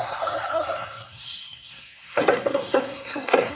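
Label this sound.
rooster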